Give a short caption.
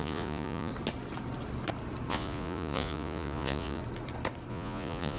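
A steady low mechanical hum throughout.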